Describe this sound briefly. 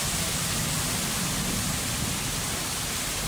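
Heavy rain pouring steadily.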